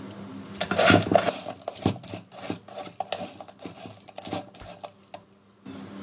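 Metal sieve, bowl and pot clattering and scraping together while pounded palm-nut pulp is sieved into the pot: a run of irregular clicks and knocks, loudest about a second in.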